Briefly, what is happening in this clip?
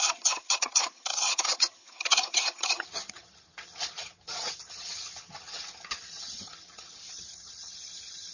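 Rapid, irregular metallic clinks and scrapes of pliers working on a brass shower drain flange.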